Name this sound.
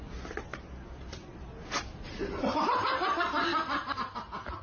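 laughter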